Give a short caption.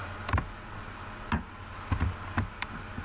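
A series of about ten sharp taps or knocks at irregular intervals, over a steady low hum.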